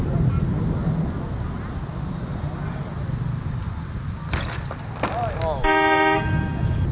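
A vehicle horn sounds once, briefly and loudly at a steady pitch, about five and a half seconds in, over a steady low rumble of street noise and wind on the microphone. A few sharp clacks come just before the horn.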